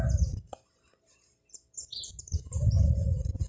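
A few short, faint bird chirps in the middle, set between low muffled rumbles at the start and again near the end.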